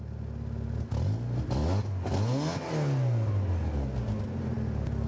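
Mazda Miata's engine idling and revved once: the pitch climbs from about a second in, peaks near the middle and falls back to a steady idle.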